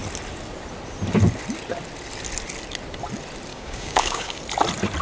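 Handling noise and knocks in a small fishing boat while a hooked bass is played and brought in, with water moving at the hull. The loudest sound is a dull thump about one and a half seconds in.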